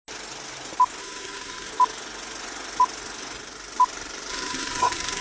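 Film-leader countdown effect: a short, loud, high beep once a second, five times, over a steady mechanical clatter and hiss like an old film projector running. It starts abruptly out of silence about a third of a second in.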